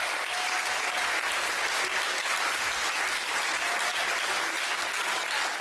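Audience applauding, steady dense clapping from a seated crowd.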